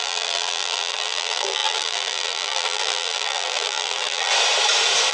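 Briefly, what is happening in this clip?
Gauge 1 model BR 94 steam locomotives giving a steady steam hiss.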